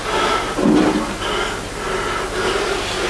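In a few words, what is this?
breathing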